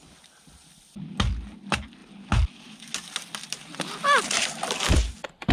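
Dry dead wood cracking and knocking, as dead branches and poles are broken and handled. There are three sharp snaps about half a second apart after the first second, and a few more near the end.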